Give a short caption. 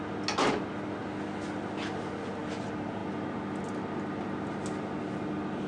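A few sharp metallic clicks and knocks as the wire strainer and chopsticks touch the stainless steel sink while the fried tofu is handled.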